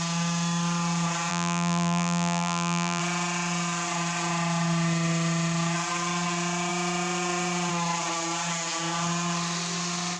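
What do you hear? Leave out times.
Electric sander running steadily with a steady motor hum, held against the wooden form of a freshly poured concrete countertop so its vibration drives air bubbles out of the wet concrete.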